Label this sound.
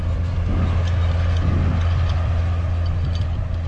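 tractor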